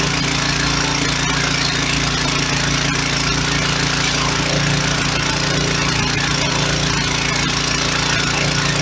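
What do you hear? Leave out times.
Home-built pressure washer's small engine running steadily.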